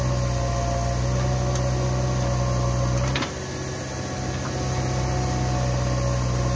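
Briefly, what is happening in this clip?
JCB 3DX backhoe loader's diesel engine running steadily while working.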